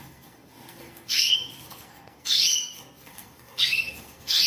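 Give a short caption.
Caged canaries calling.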